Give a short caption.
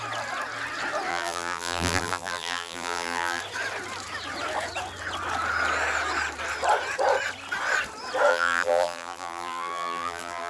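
Flock of hens and roosters clucking and chattering continuously while feeding together.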